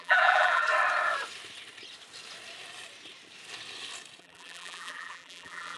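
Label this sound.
rooster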